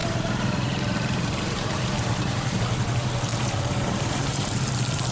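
A vehicle engine running steadily, heard from inside the vehicle as it drives along a wet road, with a continuous low hum under road noise.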